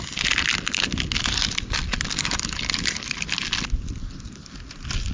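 Plastic instant-noodle packet crinkling as it is handled and opened, a dense run of crisp crackles that stops abruptly about four seconds in, leaving only faint scattered clicks.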